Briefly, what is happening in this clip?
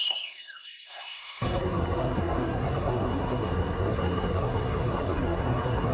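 A falling whistle-like glide and a short hiss.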